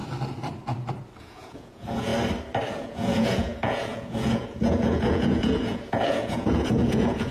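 Hand file rasping back and forth along the edge of a wooden board in repeated strokes. The strokes are light at first, then grow louder about one and a half seconds in and heavier again about four and a half seconds in.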